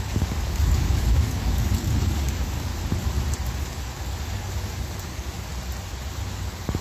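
Heavy rain pouring down on the street and pavement, with a low rumble that swells about a half to two and a half seconds in.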